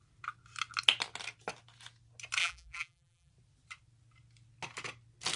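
Plastic handling noises: a small hard-plastic glitter tray clicking and scuffing in the hands and being set down, in short scattered bursts. Clear plastic bags crinkle more loudly just before the end.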